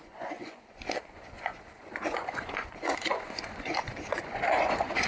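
A mountain bike rattling down a bumpy dirt trail: irregular clicks and knocks as the bike jolts over the ground, with the tyres crunching on the dirt.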